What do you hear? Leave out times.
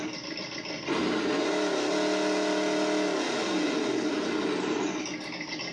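Simulated engine sound from an ESS-One RC engine sound unit, played through its speaker on the default sound as the throttle is worked.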